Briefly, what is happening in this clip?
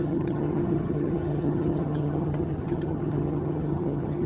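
Steady cabin hum of a Boeing 737-700's CFM56-7B engines at low taxi thrust, heard from inside the cabin over the wing, with a few faint clicks.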